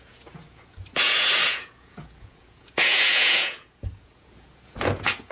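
Two hisses of steam, each lasting under a second, from a steam iron shot over a knit neckband, followed near the end by a few short wooden knocks as a quilter's clapper is set down on the pressed seam.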